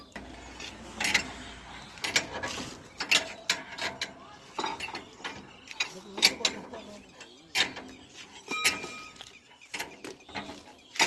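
Hand tools working on a combine harvester's drive wheel and belt pulleys: irregular metallic clicks, knocks and clanks of a wrench on the wheel nuts and of metal parts being handled, with a brief squeak about eight and a half seconds in.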